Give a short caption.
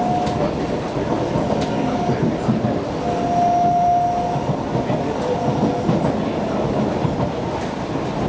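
Inside a moving SMRT Kawasaki C151B electric train, with steady wheel-on-rail rumble throughout. The traction motors' whine rises in pitch as the train accelerates, holds.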